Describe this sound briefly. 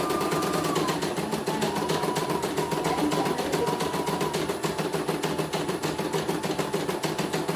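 CNY E900 computerised embroidery machine stitching a design: a rapid, even clatter of needle strokes, with a motor whine that comes and goes, rising and falling in pitch.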